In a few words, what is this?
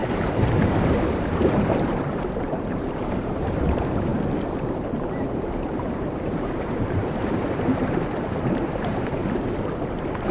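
surf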